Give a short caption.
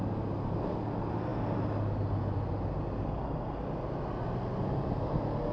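Kawasaki Ninja 250 engine under way.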